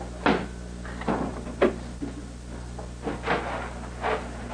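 About half a dozen short knocks and clunks of kitchen doors and objects being handled and set down, over a steady low electrical hum.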